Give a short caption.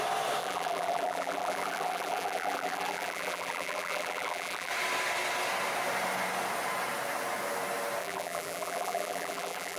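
Model railway train running round the layout: a steady whine from the locomotive's motor over the rumble of wheels on the track.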